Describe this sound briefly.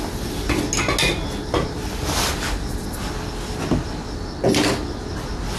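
A string of short clinks and knocks from small hard objects, tools or parts, being handled and set down on a workbench.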